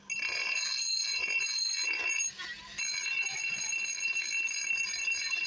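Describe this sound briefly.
Bench grinder's abrasive wheel grinding the edge of a forged steel adze (basula) blade: a steady, high-pitched ringing whine while the steel is pressed to the wheel.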